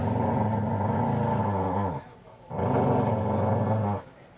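A dog growling in two long, low growls, the first lasting about two seconds and the second about a second and a half, with a short pause between.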